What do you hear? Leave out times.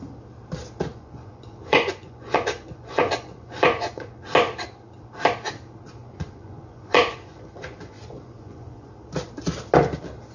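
Chef's knife slicing raw chayote squash into thin strips, the blade knocking on a plastic cutting board in irregular strokes.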